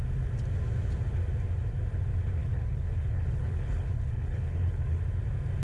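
Chevrolet S-10 pickup heard from inside the cab while driving: a steady low rumble of engine and road noise.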